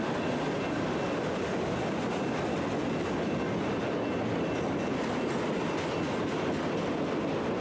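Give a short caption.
Freight train's autorack cars rolling slowly past, a steady loud rumble of wheels on rail with clickety-clack over the joints.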